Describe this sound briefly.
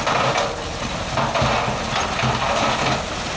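Heavy diesel earthmoving machine running under load while loose stone clatters and grinds, with many irregular sharp cracks of rock on rock.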